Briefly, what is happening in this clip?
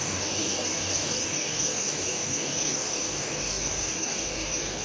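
Steady din of running factory machinery around a dual-extruder plastic extrusion line, with a thin, steady high whine over it.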